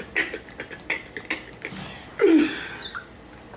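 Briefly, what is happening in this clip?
A woman and a man laughing: a fit of quick, breathy bursts of laughter that trails off.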